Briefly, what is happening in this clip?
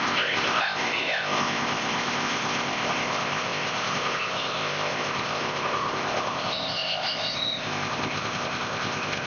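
Yanmar YM1510D compact tractor's diesel engine running steadily, turning a home-made apple scratter through its power take-off. The scratter is a spinning drum with screw heads as cutters, and it is shredding apples.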